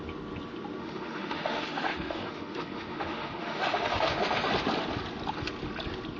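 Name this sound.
water splashing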